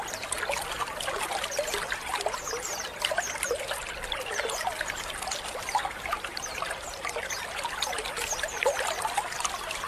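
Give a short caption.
A colony of white-eyes (pleci) chattering together. Many short, high chirps and twitters overlap without a break.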